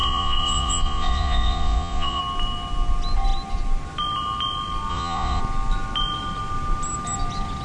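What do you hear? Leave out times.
Wind chimes ringing as the wind swings them: several pitched tones are struck at irregular moments and ring on, overlapping one another. A steady low rumble sits underneath.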